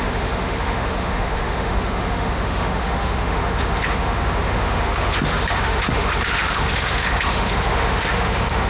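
Steady low drone of a motor running at an even speed, with a faint pulsing rhythm. Light scattered clicks and crackles come over it in the middle.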